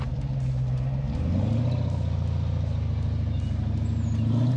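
Rock-crawler buggy's engine running under load as it crawls over rocks. Its pitch rises about one and a half seconds in and then holds fairly steady, with a small further rise near the end.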